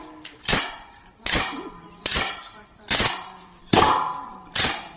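Wooden chekka clappers of a chekka bhajana folk dance, struck in unison by the dancers: about seven sharp clacks at a slow even beat, roughly one every three-quarters of a second, each with a short ring.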